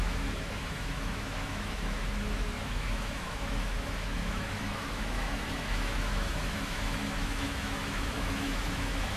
Inside the mine, we climbed into an hard to reach tunnel and we found this strange old tank, where water streams with curious motor sounds.